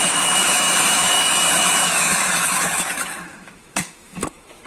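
Electric blender running at full speed through a yogurt, onion and herb mixture, with a steady high whine; about two seconds in it is switched off and the motor winds down, its whine dropping in pitch as it fades. A few sharp knocks follow near the end.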